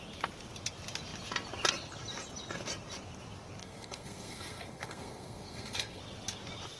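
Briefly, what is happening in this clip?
Kitchen knife slicing a carrot on a wooden cutting board.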